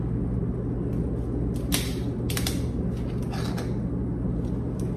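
Short creaks and clicks of a sparkling wine bottle being worked open, a few separate sharp sounds over a low steady hum.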